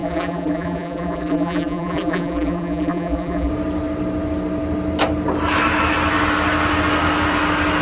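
Boley 5LZ toolroom lathe running with a steady hum. About five seconds in, a selector lever clicks as it is shifted, and the machine's running noise becomes louder and fuller.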